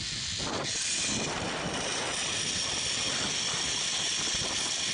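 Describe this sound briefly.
Zip-line trolley pulleys running fast along the steel cable: a steady high whir over loud wind rushing past the microphone.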